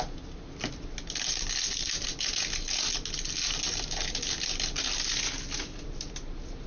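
A foil trading-card pack torn open by hand, the wrapper crinkling and crackling for about four seconds. A few light clicks of cards being handled come just before it.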